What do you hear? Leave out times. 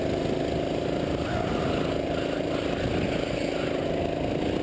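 Go-kart engine heard from the driver's seat, running hard, its pitch rising and falling as the throttle opens and eases through the corners.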